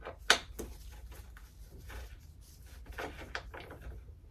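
Scattered short clicks and knocks of gloved hands working a fastener loose on a 2008 Kawasaki Ninja ZX6R's plastic mid fairing. The sharpest click comes about half a second in, a few more about three seconds in and one near the end.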